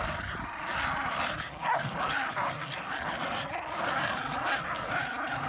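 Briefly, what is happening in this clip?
Several small dogs growling steadily while they tug and hang on a snow-covered branch.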